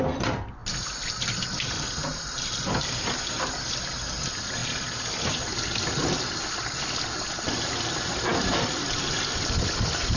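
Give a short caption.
Water running from a kitchen tap into a stainless-steel sink while fish is rinsed.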